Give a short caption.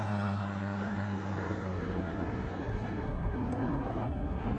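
Road traffic passing close by: cars going past one after another, their engine hum and tyre noise swelling and fading over a steady roar. The sound changes abruptly a few times where the footage is cut.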